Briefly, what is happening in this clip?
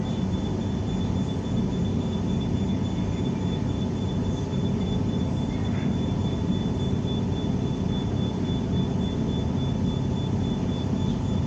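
Steady engine and road rumble of a New Flyer XN40 natural-gas city bus under way, heard from inside the cabin.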